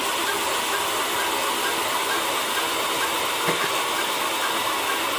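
3D printer running a print: a steady whirring hiss from the print head's fans and motors, with one faint tick about three and a half seconds in.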